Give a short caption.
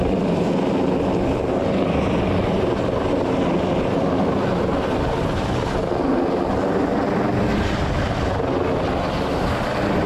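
MH-65 Dolphin helicopter hovering close overhead during a basket hoist: steady, loud rotor and turbine noise with rotor wash.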